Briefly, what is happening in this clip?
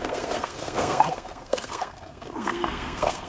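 Water splashing and sloshing in an ice-fishing hole as a small lake trout is pulled out by hand.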